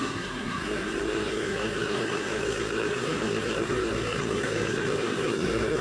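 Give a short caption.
Honda Astrea Grand's small single-cylinder four-stroke engine running hard at a steady high-rev note, about 70 km/h, over rushing wind noise.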